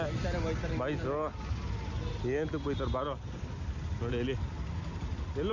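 Short spells of people talking over a steady low rumble of road traffic and vehicle engines.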